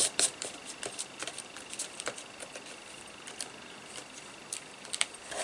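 Light taps, clicks and rustles of cardstock being pressed flat with the hands and handled on a work mat, busiest just after the start and again near the end.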